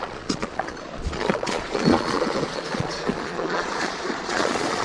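Splashing in shallow creek water as a hooked chinook salmon is drawn in and netted, over the steady rush of the stream; the splashes are loudest about one and a half seconds in.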